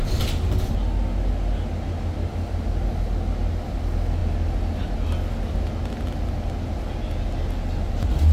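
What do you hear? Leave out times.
Cabin noise of an Edison Motors Smart 093 electric city bus driving.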